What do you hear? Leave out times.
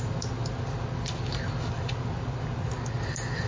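Small plastic LEGO pieces clicking as they are handled and pressed together: a scattering of sharp clicks.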